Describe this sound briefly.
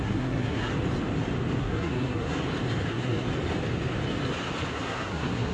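New York City subway 4 express train running at speed in a tunnel, heard from inside the car: a steady rumble and hum of wheels and motors.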